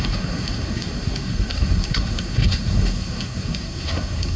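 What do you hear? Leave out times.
Steady low rumble of road and engine noise inside a moving car's cabin.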